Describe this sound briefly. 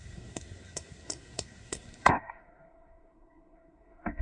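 Cooking sounds in quick succession: food sizzling in a cast-iron skillet.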